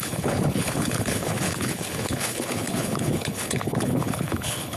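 Plastic bag of soaked corn groundbait handled in the hands: crinkling and rustling with irregular sharp clicks and knocks.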